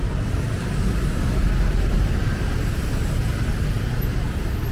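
Street traffic of motorbikes, cars and buses: engines running close by in a steady low rumble that swells briefly about two seconds in.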